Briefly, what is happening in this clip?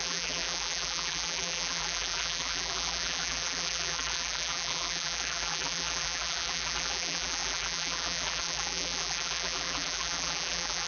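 Pressure washer wand spraying a concrete sidewalk at close range: a loud, steady hiss of high-pressure water striking the surface as it strips spray paint.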